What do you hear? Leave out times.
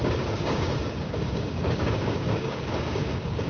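CSX freight train passing through a grade crossing.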